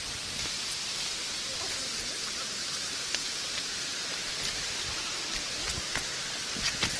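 Steady hiss of a nearby waterfall and stream, with leaves and branches rustling as someone pushes through thick undergrowth, and a few short crackles near the end.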